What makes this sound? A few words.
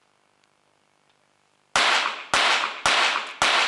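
pistol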